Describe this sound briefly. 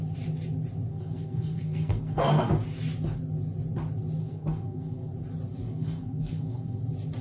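A steady low hum, with light taps and knocks from hands gathering and pressing soft dough scraps on a countertop.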